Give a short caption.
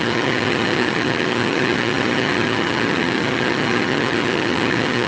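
1972 Weiler Matador SV lathe running steadily under power feed, turning a roughing cut of 2 mm off the workpiece's diameter with a steady mechanical hum.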